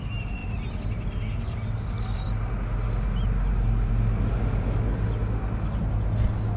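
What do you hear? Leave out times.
Small songbirds calling at a nest.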